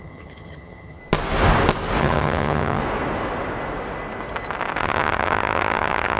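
Two 12-inch shakudama firework shells bursting about half a second apart, each a sharp boom, followed by a long rolling echo. From about four and a half seconds in comes dense crackling from the shells' glittering sparks.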